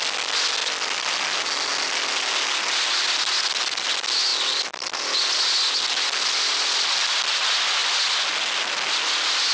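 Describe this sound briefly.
Rental go-kart's small engine running at racing speed, its pitch rising and falling with the throttle through the corners, under a loud rushing, crackling wind noise over the microphone.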